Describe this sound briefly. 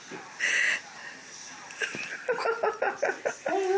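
Young children vocalizing while dancing: breathy huffs and a quick run of pitched syllables, like giggling or chanting, ending in a drawn-out note that rises and falls.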